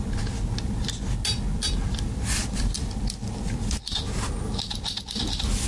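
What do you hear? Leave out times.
Small metal clicks and scrapes from a Victorinox Compact Swiss Army knife being handled and its tools worked, scattered and irregular, over a steady low rumble.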